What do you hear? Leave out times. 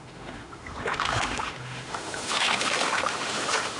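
Canoe paddling: water splashing and lapping against the canoe's hull.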